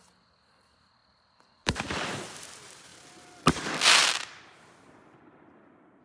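Raccoon Sawed Off single-shot firework canister going off: a sharp launch bang about one and a half seconds in with the hiss of its white glitter mine, then about two seconds later the shell bursts with a bang and a spell of crackling that dies away.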